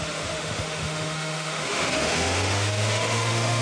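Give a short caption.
A few faint clicks.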